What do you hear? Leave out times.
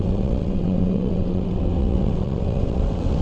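Jawa 300's single-cylinder engine running at a steady pace while the motorcycle is ridden along the road, with a continuous rush of road and wind noise.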